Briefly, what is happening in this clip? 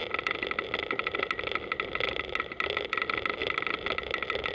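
Motorboat engine idling steadily, with a fast, dense ticking rattle over its hum.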